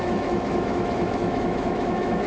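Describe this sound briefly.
Diesel-electric locomotive engines running close by: a steady, loud mechanical drone whose engine tones drift slowly up and down in pitch.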